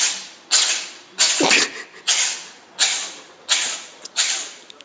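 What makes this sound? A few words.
cat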